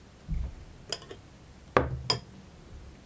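A few light clinks of a metal fork against a glass bowl, the two sharpest about two seconds in, with a soft thump about half a second in.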